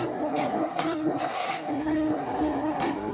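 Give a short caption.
Hand-held electric stick blender running steadily through thick pumpkin cake batter as flour is worked in, its motor giving a steady whine.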